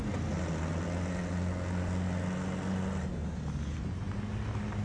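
Toyota 22R four-cylinder engine of an ice-racing pickup running hard, heard from inside the cab; the revs dip slightly at the start, then hold steady.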